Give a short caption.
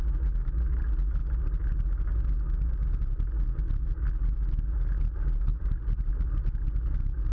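Steady, loud rumble of wind buffeting the microphone of a camera riding along on a moving bicycle.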